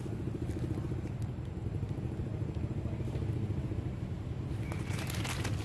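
A steady low rumble throughout. From a little before the end, dry leaf litter rustles and crackles as macaques run across the forest floor.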